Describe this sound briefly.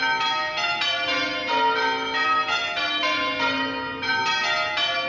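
A ring of six church bells, a mixture of Rudhall and Mears bells, rung in call changes and heard from outside the tower. Each bell strikes in turn in a steady, even rhythm, and the ringing of one stroke runs into the next.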